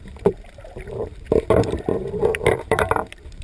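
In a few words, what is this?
underwater water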